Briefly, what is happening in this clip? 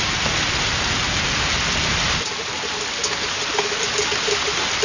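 Steady heavy rain falling and splashing on pavement.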